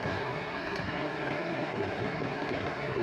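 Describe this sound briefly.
Electric hand mixer running steadily.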